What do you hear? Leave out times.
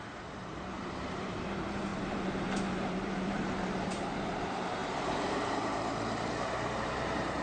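Isuzu LV-series diesel city buses driving past, engines running and changing as they move off and go by, with steady road noise.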